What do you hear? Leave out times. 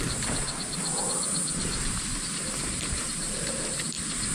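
Rainforest canopy ambience: a steady, high insect buzz with a fast, even train of chirps over it.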